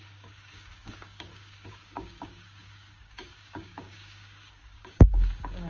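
Chopped onion and garlic sizzling in olive oil in a nonstick frying pan, with a wooden spatula stirring and clicking against the pan many times. A loud thump comes about four and a half seconds in.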